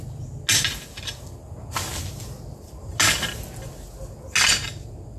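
Garden hoe blade chopping into dry soil and weeds, five sharp strikes about a second apart.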